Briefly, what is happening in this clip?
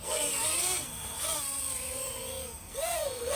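Micro FPV quadcopter's tiny brushless motors (Happymodel EX1102 9000KV) whining, the pitch swooping up and down in repeated bursts as the throttle changes.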